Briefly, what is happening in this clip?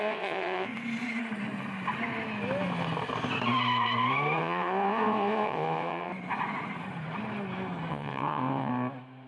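Rally car engines revving hard as the cars pass one after another, pitch climbing and dropping repeatedly through gear changes and lifts.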